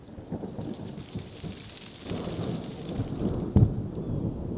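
A continuous low rumble with a rain-like crackle, like rain and rolling thunder, with one sharp thump a little before the end.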